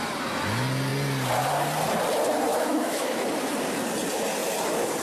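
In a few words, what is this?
SUV engine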